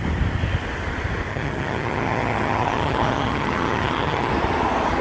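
Wind buffeting the microphone over a steady distant engine roar, which swells slightly in the second half.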